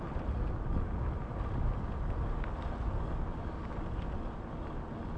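Car driving, a steady low rumble of engine and road noise that grows a little louder about half a second in.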